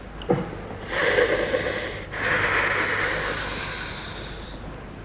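A woman in labour breathing hard through the pains: two long, heavy breaths, the first about a second in, the second longer and fading away. A short knock just before them.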